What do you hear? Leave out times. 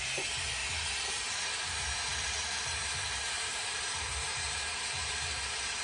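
Gas brazing torch flame hissing steadily as it heats the pipe joints at a refrigerator compressor, with an uneven low rumble under the hiss.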